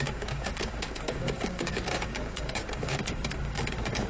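Utility-knife blade cutting and scraping into plastic shelf pins to trim them flush, a run of irregular sharp clicks and scratches, several a second.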